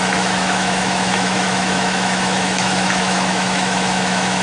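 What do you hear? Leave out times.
A pan of chicken pieces simmering in sauce under a steady low hum, with a few light knocks of a wooden spatula against the pan.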